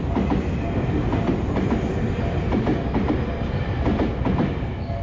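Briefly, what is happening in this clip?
Railway level-crossing warning bell dinging in a steady two-pitch repeat.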